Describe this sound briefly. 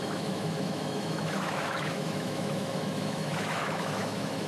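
Seaplane's propeller engine running with a steady low drone.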